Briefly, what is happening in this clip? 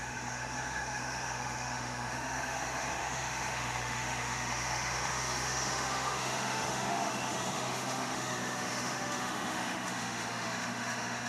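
Kubota B2741S compact tractor's diesel engine running steadily under load, driving a rotary tiller through the soil.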